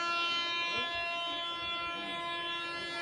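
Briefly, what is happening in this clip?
Indian Railways locomotive horn sounding in long, loud blasts, about five of them with short gaps between, one at a higher pitch. In the last blast the pitch slides down as the locomotive passes beneath.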